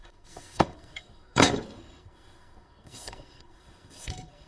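Two sharp knocks, the second louder, then several short scraping strokes of a hand vegetable peeler taking the skin off a winter melon.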